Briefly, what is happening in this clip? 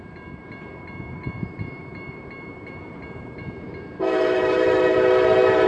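Norfolk Southern diesel freight locomotive approaching a grade crossing.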